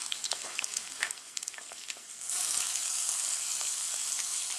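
Chillies frying in hot coconut oil in a pan, crackling with scattered pops, then, about halfway through, a sudden loud steady sizzle as ginger-garlic paste drops into the hot oil.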